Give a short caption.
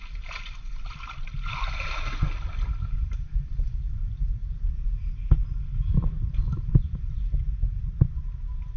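Water sloshing and splashing as a person wades in a muddy creek and digs with his hands at the mud and roots of the bank. The splashes come in several spells.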